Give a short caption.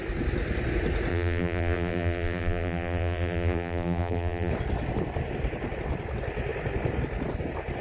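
A tractor engine running steadily, a continuous low rumble.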